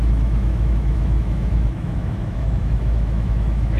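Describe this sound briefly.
Steady low drone of a semi truck's diesel engine and tyre noise, heard from inside the cab at highway speed.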